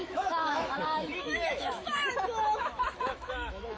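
Overlapping chatter of several voices talking and calling out at once.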